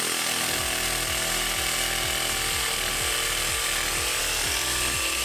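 DeWalt 18V cordless reciprocating saw running continuously as it cuts through an insulated box wall panel with a foam core and plywood edge.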